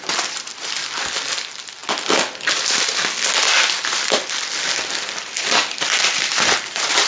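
Makeshift packing stuffing crinkling and rustling as it is pulled by hand out of a soft parcel, in irregular crackly bursts, loudest about three and a half seconds in.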